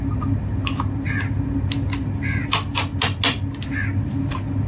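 Hard plastic clicks and taps as a toy syringe is handled, with a quick run of four sharp clicks about halfway through.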